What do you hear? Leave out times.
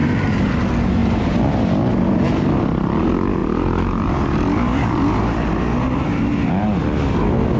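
Kawasaki dirt bike engine racing on a dirt track, revving up and falling back again and again as the throttle is worked through the corners.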